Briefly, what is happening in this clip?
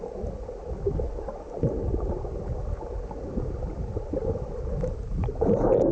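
Muffled underwater sound picked up by a submerged GoPro.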